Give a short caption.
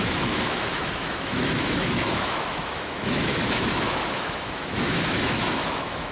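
Freight train of tank cars rolling past close by: a steady rumble and rush of steel wheels on the rails.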